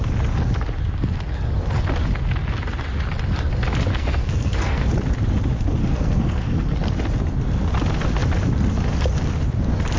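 Wind buffeting the microphone of a helmet-mounted camera on a fast downhill mountain-bike descent, a constant heavy rumble, with frequent sharp knocks and rattles from the bike and tyres over loose gravel and rock.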